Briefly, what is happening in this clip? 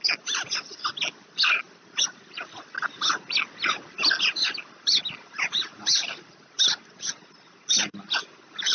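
White stork chicks begging for food.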